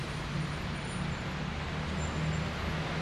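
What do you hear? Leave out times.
Street traffic noise of cars and buses driving past.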